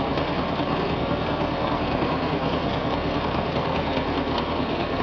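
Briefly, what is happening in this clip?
Chevrolet S-10 pickup engine cold-starting after sitting about a month, on the key alone with no gas pedal.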